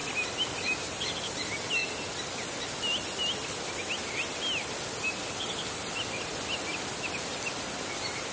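Birds chirping, many short whistled calls and quick sweeps scattered throughout, over a steady high-pitched insect drone and a low background hiss.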